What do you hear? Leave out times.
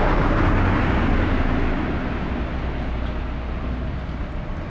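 A small car driving slowly along a narrow street close by.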